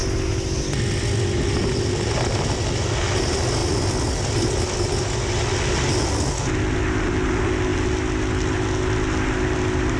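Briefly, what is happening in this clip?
Puch 250 TF's two-stroke split-single engine running at a steady cruise under way, with wind rush on the microphone.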